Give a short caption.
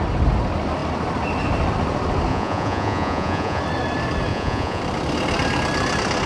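Outdoor street ambience.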